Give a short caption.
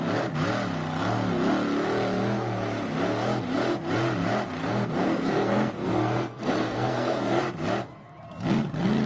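Predator monster truck's engine revving hard, its pitch swinging up and down over and over as the throttle is worked through wheelies and donuts.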